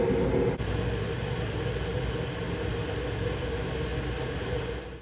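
Steady fan and machine hum of a laser engraver running, which stops suddenly just before the end.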